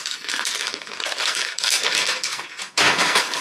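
Crinkling and rustling of a plastic soft-bait package being handled and opened, with one louder, sudden noise about three seconds in.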